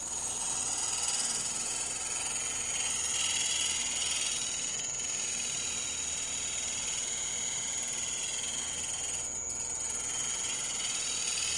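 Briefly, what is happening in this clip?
Wood lathe spinning a wooden vessel with a steady high whine. A gouge shear-cuts the turning wood, a hissing scrape that comes in stretches as the tool is worked across the surface.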